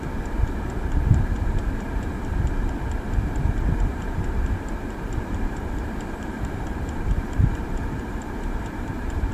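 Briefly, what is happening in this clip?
Prego air fryer running: its wind-up mechanical timer ticking steadily over the steady hum of the fan, counting down the last minute of cooking. Gusty wind rumble on the microphone underneath.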